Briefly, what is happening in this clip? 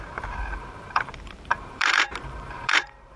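Camera shutter firing in continuous high-speed bursts.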